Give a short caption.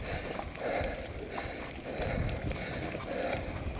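Riding noise of a mountain bike on a dirt forest trail: tyres rolling over packed dirt and leaves, with the bike knocking and rattling over bumps as a continuous uneven rumble.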